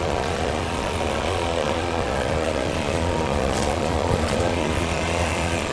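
A steady low drone of distant engine noise, unchanging throughout, with a few faint clicks.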